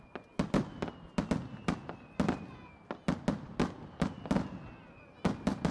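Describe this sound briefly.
Starmine fireworks display.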